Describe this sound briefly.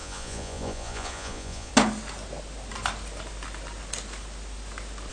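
Hard plastic clicks and knocks as the detachable stock of a Nerf Super Soaker Tornado Strike water blaster is handled and set down on a table.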